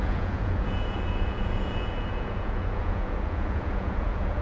Former powerstation at Santral Istanbul
walking through the great halls of the former power station at Santral Istanbul.